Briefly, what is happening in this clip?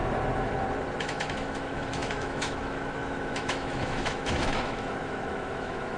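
Cabin of a Scania Citywide CNG city bus on the move: the natural-gas engine and driveline running.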